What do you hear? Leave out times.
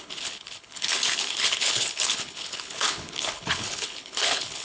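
Plastic cling film crinkling and rustling as it is peeled off a small RC car, coming in irregular bursts, with a few sharper clicks now and then.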